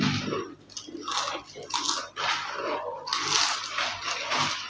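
Lay's potato chips being bitten and chewed: a run of crisp crunches, one every half second or so, at an irregular pace.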